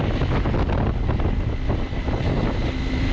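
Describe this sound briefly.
KTM 890 Adventure's parallel-twin engine running while under way, its note drifting slightly up and down, with steady wind noise on the microphone.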